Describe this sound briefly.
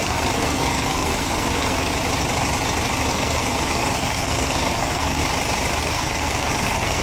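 Heavy diesel engine running steadily at idle, a constant low rumble with a steady hum over it.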